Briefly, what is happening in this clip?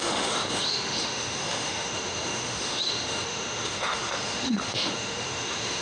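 Insects trilling steadily in a high, even tone, with a few short bird chirps.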